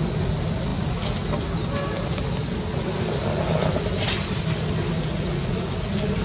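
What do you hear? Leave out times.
Steady, high-pitched drone of an insect chorus, with a low rumble underneath.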